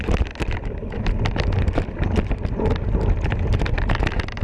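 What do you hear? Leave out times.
Wind rushing over the microphone with the clatter and rattle of a mountain bike ridden fast over rough ground.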